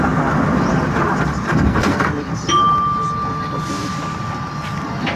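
Metro train's sliding doors shutting with a few sharp knocks about one and a half seconds in. A steady high whine starts a moment later as the train gets ready to pull out.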